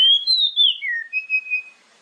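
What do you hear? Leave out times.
Oriental magpie-robin singing: a few soft, short whistled notes.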